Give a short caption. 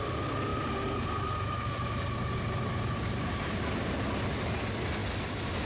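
A Florida East Coast freight train led by GE ES44C4 diesel locomotives passing close, its engines running and growing louder as it nears. Steady high-pitched wheel squeal from the curve runs under it.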